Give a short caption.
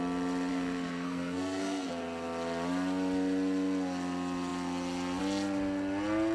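Engine of a 50–60cc radio-controlled Edge 540T aerobatic plane, a two-stroke gas engine with propeller.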